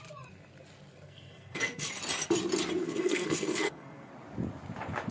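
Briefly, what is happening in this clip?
Metal milk cans clinking faintly as they are handled.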